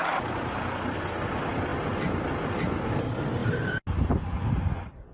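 Steel wheels of a slow-moving railway wagon rolling along the rail, a steady loud noise. It breaks off abruptly about three and a half seconds in, and a lower rumble follows that dies away near the end.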